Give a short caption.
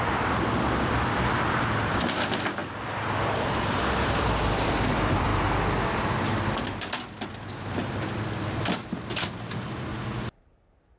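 Road traffic and heavy truck engines running, a steady rumble under a rising wash of noise with a few sharp clicks.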